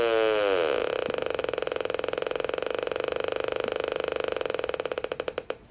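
555-timer audio oscillator through a small loudspeaker, its buzzing tone falling in pitch as the potentiometer is turned back, then breaking into rapid clicking that slows and cuts out shortly before the end. The oscillator is being set just below the point of oscillation.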